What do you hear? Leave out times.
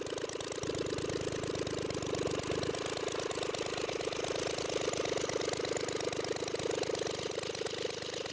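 Roto 130 FSI three-cylinder model aircraft engine running with its propeller on a test stand.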